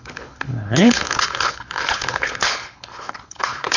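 Clear plastic packaging crinkling as hands pull and unwrap it, a quick irregular run of sharp crackles after about a second.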